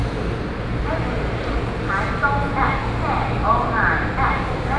Pingtung Station, Pingtung City - In the station platform
In the station platform